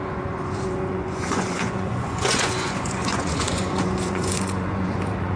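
A few scattered cracks and scrapes over a steady low hum, the loudest crack about two and a half seconds in.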